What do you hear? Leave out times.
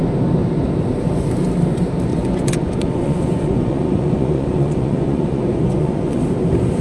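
Automatic car wash's rotating cloth brushes and machinery running against the car, heard from inside the cabin: a steady low, dense swishing noise.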